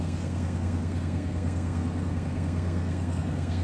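Steady low room hum with a faint hiss above it, unchanging throughout.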